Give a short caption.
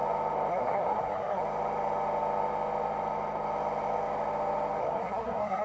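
UAZ-469 off-roader's engine running at steady high revs under load as it strains to crawl up a muddy gully bank.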